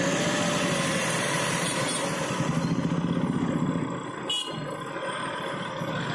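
Motorcycle engine running steadily while ridden slowly through street traffic, with other vehicles around it. The sound dips briefly with a click about two-thirds of the way through.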